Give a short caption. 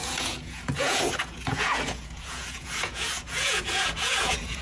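Hands and a bone folder rubbing and smoothing linen bookcloth down over glued book board.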